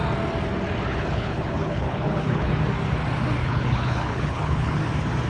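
Street traffic: motor scooters and a car passing on the road, with a low engine hum that is strongest in the middle.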